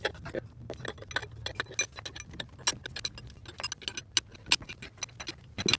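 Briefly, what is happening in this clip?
Ratchet wrench clicking as it turns the nut of an injector puller, drawing a seized diesel injector out of the cylinder head.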